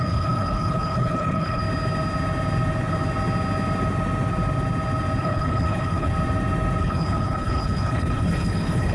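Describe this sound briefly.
Bell 206 JetRanger helicopter's Allison 250 turboshaft whining over the low chop of the rotor, heard inside the cabin. It runs steadily.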